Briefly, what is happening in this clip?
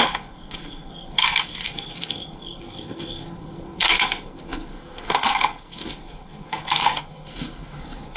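Small steel parts of a disassembled Plomb ratchet dropped one by one into a plastic coffee can, each landing with a sharp clink.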